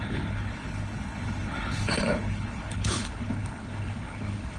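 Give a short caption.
Light metallic clicks and clinks as multimeter probe tips are pressed against AA battery terminals and the batteries are knocked together and shifted about.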